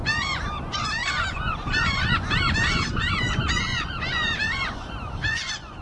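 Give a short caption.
A large flock of gulls calling together: many short, overlapping cries that rise and fall in pitch, forming a constant loud clamour over a low rumble.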